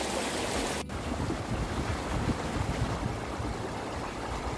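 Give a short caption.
Shallow mountain stream running over rocks and between boulders, a steady rush of water.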